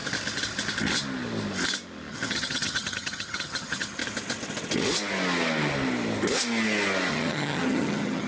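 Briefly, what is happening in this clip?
Yamaha Banshee's twin-cylinder two-stroke engine starting: a couple of brief firings.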